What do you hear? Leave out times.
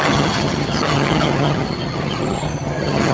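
BCACBM covered car-carrier freight wagons rolling past close by, with a steady rumble of wheels on rail. Sharp clicks come in pairs from the wheels crossing rail joints, and there are brief thin wheel squeals.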